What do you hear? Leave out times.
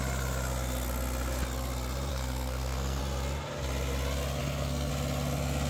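Mahindra 575 DI XP Plus tractor's four-cylinder diesel engine pulling a cultivator under heavy load. It runs steadily, its pitch sagging slightly a couple of times and recovering: the engine holds its revs under the load without bogging down.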